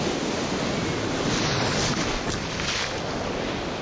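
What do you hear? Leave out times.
Shallow surf washing and foaming around the wader, mixed with wind buffeting the microphone; the wash swells and eases in long surges.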